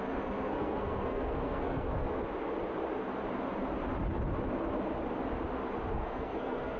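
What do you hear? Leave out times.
Lockheed CC-130H Hercules' four Allison T56 turboprop engines running as the aircraft taxis, a steady propeller drone with a low rumble.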